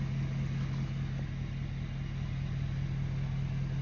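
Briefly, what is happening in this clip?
2018 Ford F-250's 6.7-litre Power Stroke turbo-diesel V8 idling steadily.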